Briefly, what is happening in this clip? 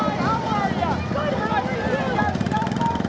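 An engine running steadily in a low drone, with people's voices and short whistle-like calls rising and falling over it.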